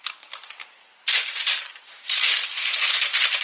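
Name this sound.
parchment paper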